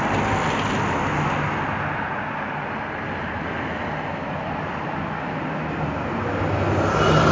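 City street traffic, with trams and cars going by. It is a steady rumble that grows louder about six and a half seconds in, where a faint hum and a whine come in.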